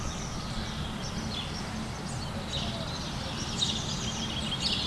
Platanias, Crete, at the graveyard
soundscape of Platanias from the top hill